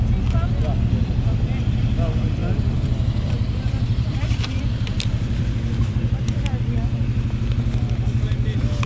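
A steady low engine hum runs under faint background chatter of people talking. A few light clicks and rustles come from paper record sleeves being flipped through by hand.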